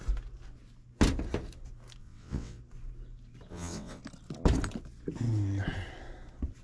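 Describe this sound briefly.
Knocks, thuds and rattles from someone clambering across loose attic joists and 2x4s and handling tools.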